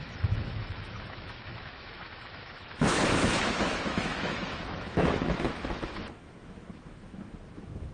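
Heavy rain falling steadily with low thunder rumbles, then two loud thunderclaps: a sharp crack about two and a half seconds in that fades out, and a second about two seconds later. Near the end the sound drops to a softer hiss.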